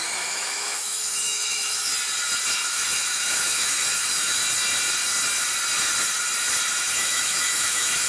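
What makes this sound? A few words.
circular saw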